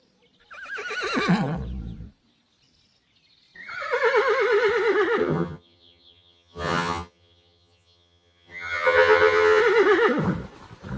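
Horse neighing: three long whinnies with a quavering pitch, the first falling steeply, with a short noisy burst between the second and third and shorter calls near the end.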